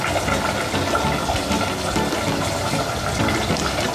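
Rice and water bubbling in an open aluminium pressure cooker, a steady low simmer with many small irregular pops.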